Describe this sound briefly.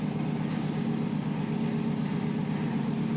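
GMC cab-over truck's engine idling steadily.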